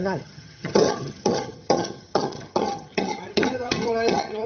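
Steel ladle stirring and scraping onions frying in a large steel wok, knocking against the pan about twice a second while the food sizzles.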